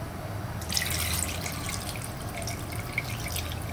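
Water poured from a glass jug into an aluminium pot of meat and broth, a faint splashing trickle that starts about half a second in.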